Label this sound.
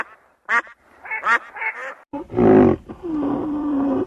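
duck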